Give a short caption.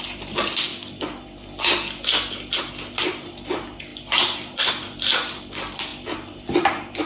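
Close-up chewing and lip smacking while eating spicy rice noodle salad with seafood by hand.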